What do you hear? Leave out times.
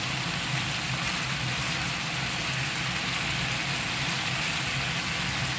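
Chicken and onion sizzling in a frying pan as they are stirred with a spatula.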